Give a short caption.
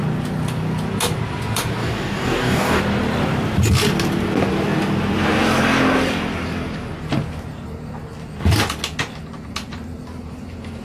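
Repeated kick-starting of a Suzuki Satria FU drag bike's high-compression single-cylinder engine, bored out with a 70 mm piston. The engine catches only in short spurts that rise and die away, with several sharp bangs between the kicks.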